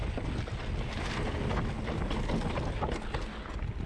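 Mountain bike descending a dry dirt singletrack: wind buffeting the handlebar-mounted camera's microphone and tyres rolling over dirt, with scattered clicks and rattles from the bike over bumps.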